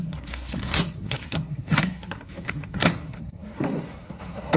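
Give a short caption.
Crinkling and clicking of plastic eye-patch packets being handled and set into a clear acrylic organiser drawer.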